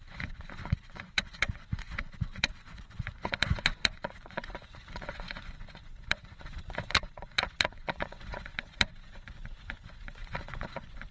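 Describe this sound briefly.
Scott Genius 740 mountain bike descending a dirt and gravel trail at speed: the tyres rumble over the ground while the bike and handlebar-mounted camera rattle and knock constantly with every bump.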